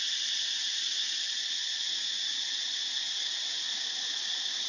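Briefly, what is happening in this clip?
Cicadas singing in a loud, steady, high-pitched drone that never breaks.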